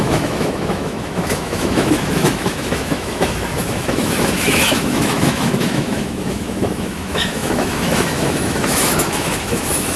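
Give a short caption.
Freight train boxcars and covered hoppers rolling past close by: a steady rumble of steel wheels on rail, with clickety-clack and scattered knocks as the wheels cross rail joints.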